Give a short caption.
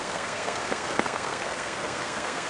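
Steady rain: a dense, even patter with a few single drop ticks standing out.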